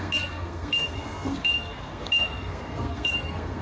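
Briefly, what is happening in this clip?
HC-4000 Android data terminal beeping as its built-in Honeywell 1D/2D scanner reads barcode after barcode.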